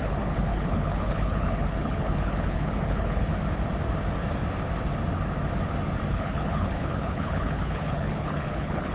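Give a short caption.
Multi-unit diesel-electric freight locomotive consist running steadily as the train rolls slowly past, a continuous rumble with a faint high whine.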